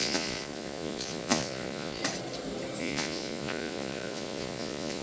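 Chopped onions dropped by hand into oil in a pan, with a faint steady sizzle and scattered light clicks and taps.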